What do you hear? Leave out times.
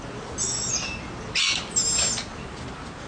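Magpies calling repeatedly.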